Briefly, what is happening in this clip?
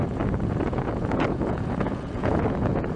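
International 544 tractor's four-cylinder gasoline engine running steadily as the tractor pulls a six-foot King Cutter rotary mower through grass.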